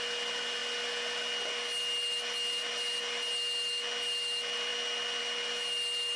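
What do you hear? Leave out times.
Electric bench polishing motor running steadily with a cloth buffing wheel, a constant hum under a continuous rubbing hiss as a sterling silver bracelet is pressed against the spinning wheel.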